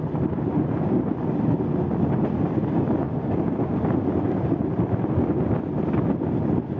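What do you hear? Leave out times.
Rail car T1 515 running along the track, its steady rumble heard from an open window under heavy wind rush on the microphone.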